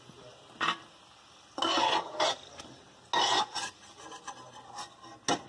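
Perforated metal skimmer spoon scraping and clinking against a stainless steel kadai as fried potato sticks are scooped out of the oil. There are five separate scrapes and knocks with short gaps between them; the longest comes at the middle of the run.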